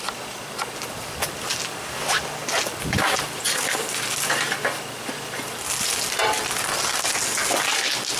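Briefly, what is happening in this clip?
Scattered clicks, knocks and rattles of an old Murray bicycle being handled, mounted and pedalled off on a concrete driveway.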